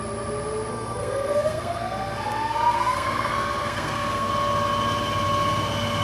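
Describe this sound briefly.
Eillert G4400 belt slicer's electric drive motors running with a steady whine and low hum.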